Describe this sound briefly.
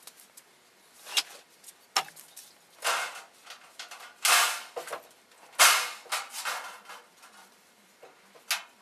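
Light-gauge sheet metal rattling, scraping and clanking as it is handled, flexed and worked on a sheet metal brake, in irregular bursts with short quiet gaps between.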